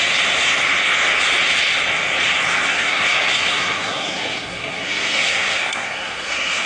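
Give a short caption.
Cessna 525 CitationJet's twin Williams FJ44 turbofans running at taxi power as the jet rolls along the runway.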